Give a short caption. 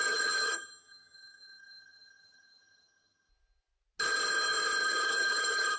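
Telephone ringing.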